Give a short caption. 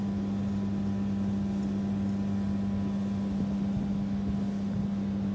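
Vacuum truck running steadily with a strong, even low hum while it sucks out a grease trap.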